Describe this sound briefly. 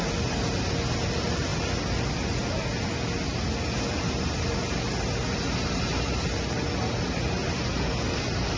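Steady machine noise, an even hiss over a low hum.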